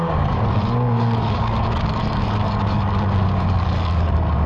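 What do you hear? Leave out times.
Motorcycle engines idling together at a standstill.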